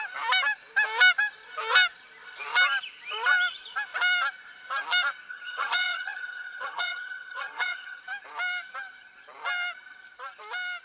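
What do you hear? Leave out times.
A flock of Canada geese honking.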